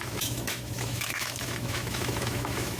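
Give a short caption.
Blue-dyed and plain gym chalk blocks crushed and crumbled in the hands: dense, continuous crunching and crackling with many sharp snaps. A steady low hum runs underneath.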